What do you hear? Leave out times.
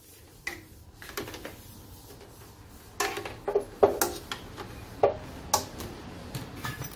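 Rubber power cord being coiled around the handle of an electric cut-off saw.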